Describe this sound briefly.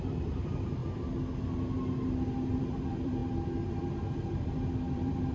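Dubai Metro train running with a steady rumble, its electric motor whine falling steadily in pitch as it slows for a station stop.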